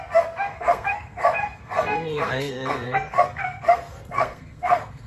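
Belgian Malinois dog whining and yipping in quick, short, repeated cries, with one longer wavering whine about two seconds in.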